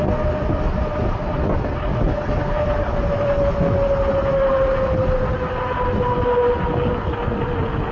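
Touring bicycle rolling fast on asphalt: a steady hum from the tyres that slowly falls in pitch as the bike loses speed, over wind rushing on the microphone.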